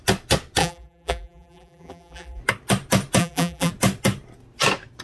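A hammer tapping quickly on an aluminium link rod clamped in a bench vise, bending it cold under hand pressure. The taps come in two quick runs of about five or six a second, with a pause between them and one last tap near the end.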